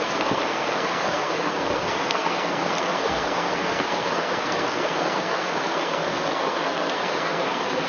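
Small mountain stream flowing over rocks and logs: a steady, even rush of water.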